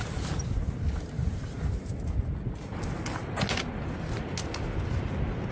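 Wind buffeting the microphone with a low, gusty rumble while camping gear is handled: bags shifted and set down, with a few light clicks and one sharp clack a little past halfway.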